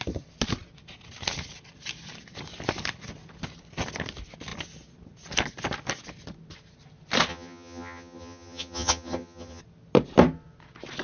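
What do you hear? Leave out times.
Hands unpacking an iPhone 7 Plus retail box: cardboard, paper inserts and accessories rustling and sliding, with many sharp clicks and knocks scattered through.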